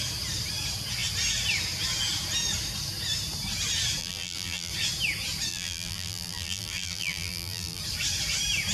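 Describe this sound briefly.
Forest ambience.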